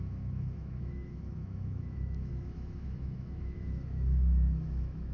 Rubbing Glances - Visit #4
Construction site of the old Military base Molitor
Nancy, France